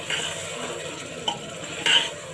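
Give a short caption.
A steel plate clatters as it comes off a pressure cooker pot.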